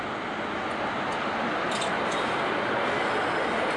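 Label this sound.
diesel train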